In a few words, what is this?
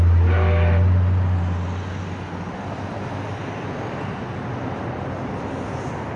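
horn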